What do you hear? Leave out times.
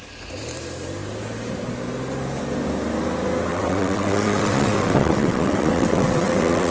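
Car accelerating with its windows down.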